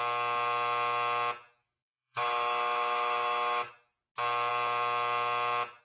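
Theatre buzzer sounding three times, each a steady buzz of about one and a half seconds with short gaps between, tailing off briefly at the end of each: the three signals that announce a play is about to begin.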